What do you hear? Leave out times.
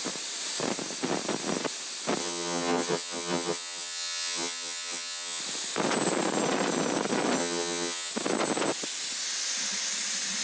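Electric angle grinder with an abrasive disc running against a brass oil lamp, a loud steady hissing grind.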